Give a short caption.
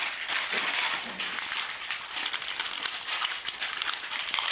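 Barbet puppies play-fighting, their growls and yips over a constant crackling and rustling of a paper-and-plastic muffin package being chewed and torn apart.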